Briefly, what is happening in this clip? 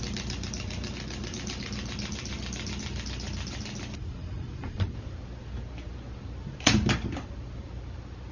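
Wind-up hopping bunny toy.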